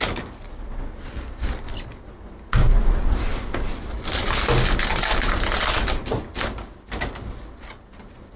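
A trading-card pack wrapper being torn open and crinkled in the hands, starting with a knock about two and a half seconds in, then quieter rustling of the cards as they are handled.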